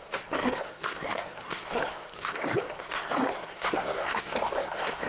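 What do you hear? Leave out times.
Footsteps wading through shallow river water.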